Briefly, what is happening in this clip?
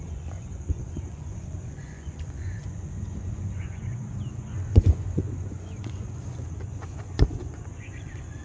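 A football being kicked.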